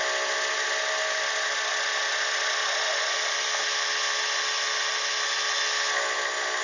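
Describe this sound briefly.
Metal-turning lathe running and cutting a metal disc: a steady machine whine with several held tones, the pattern shifting slightly a few times.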